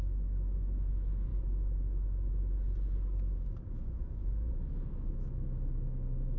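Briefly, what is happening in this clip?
Inside the cabin of an Audi A4 B6 on the move, its 1.9 TDI four-cylinder diesel and the road noise make a steady low drone.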